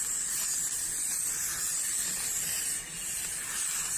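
Soft graphite 10B pencil scratching across newsprint paper as it draws long, looping lines. The hiss swells and fades with each stroke.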